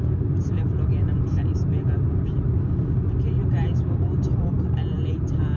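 Steady low rumble of a car driving, heard inside the cabin: road and engine noise, with faint short sounds scattered over it.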